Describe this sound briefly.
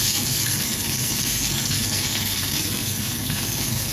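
Floured chicken drumsticks for karaage frying in shallow oil in a frying pan.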